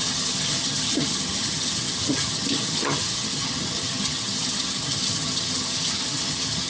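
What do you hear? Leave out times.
Shrimp, green chilies, garlic and ginger sizzling steadily in a hot nonstick frying pan, with scattered sharp knocks of a wooden spatula against the pan as the food is stirred.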